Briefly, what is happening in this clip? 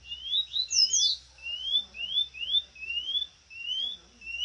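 White-bellied seedeater (chorão) singing: a few quick sharp high phrases.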